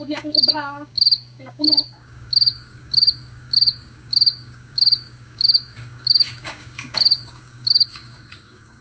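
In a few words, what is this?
cricket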